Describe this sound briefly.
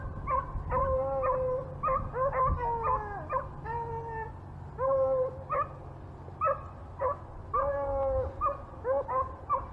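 Beagles baying while running a rabbit: many short repeated bawls mixed with a few longer drawn-out howls.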